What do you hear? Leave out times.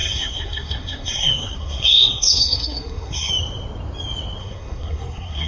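Songbirds singing and calling: a steady run of short chirps, falling notes and trills.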